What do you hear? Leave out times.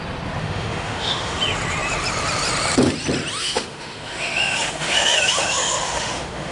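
WLtoys L959 RC buggy's electric motor whining, its pitch sweeping up and down again and again as the car speeds up and slows, with a couple of sharp knocks along the way.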